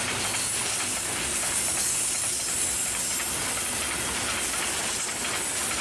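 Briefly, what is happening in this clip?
Container freight train wagons rolling past close by, the wheels clattering over the rail joints, with brief high wheel squeals on the curve a couple of times.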